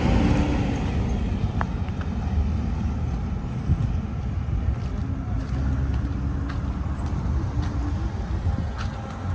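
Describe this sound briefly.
Road traffic: cars passing one after another, with engine hum and tyre noise swelling and fading.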